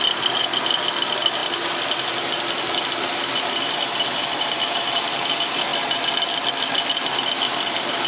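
Logan metal lathe running as a mill, its end mill cutting a metal tool-post nut block fed by the cross slide: a steady, loud machining noise with a rattle and high, slightly pulsing tones from the cut.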